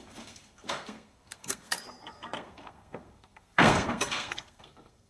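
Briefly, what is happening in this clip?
A run of light knocks and clatter.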